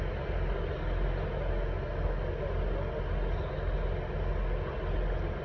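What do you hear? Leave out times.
Steady low rumble of an idling engine, with general station background noise.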